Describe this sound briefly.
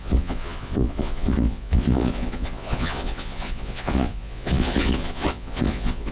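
Leather cowboy boots stomping on and grinding over a pair of lug-soled leather lace-up work boots on a wooden floor: irregular heavy thumps and knocks, with leather scuffing and creaking between them.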